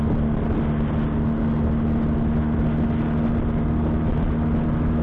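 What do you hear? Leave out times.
1970 Honda CB175's air-cooled parallel-twin engine running at a steady cruising speed, heard from the rider's seat over steady wind and road noise.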